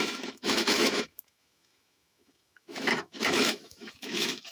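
Plastic containers being handled: several short bursts of rustling and scraping, with a pause of about a second and a half in the middle.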